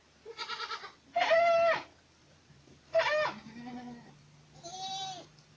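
Young Boer goats bleating, about five calls in a row. Some have a wavering pitch, and one near the middle is deeper.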